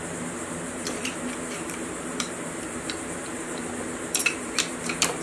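Metallic clicks and clinks of a socket wrench working the nuts on the cylinder head of a classic Mini's A-series engine, a few scattered at first and a louder cluster near the end.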